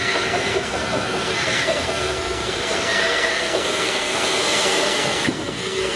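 Metro train running at the station platform: a steady rumble with a steady whine through it.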